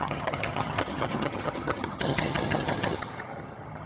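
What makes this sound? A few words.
paintball marker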